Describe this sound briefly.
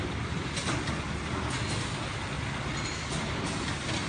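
Pneumatic automatic carton bagging machine running.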